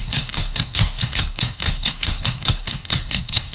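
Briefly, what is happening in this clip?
Blickensderfer No. 5 typewheel typewriter being typed on: two single keystrokes.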